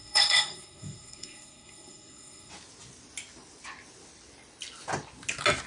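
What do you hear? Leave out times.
Metal fork and spoon clinking and scraping against a ceramic bowl while tossing white beans in dressing: irregular sharp clinks with brief ringing.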